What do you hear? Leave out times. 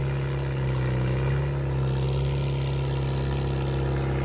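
Farmall tractor's four-cylinder engine pulling a weight-transfer sled.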